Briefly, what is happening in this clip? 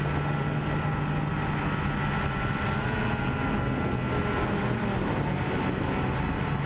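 The motors and propellers of the aircraft carrying the camera, running steadily, with wind noise. Their pitch wavers a little now and then, over a constant high whine.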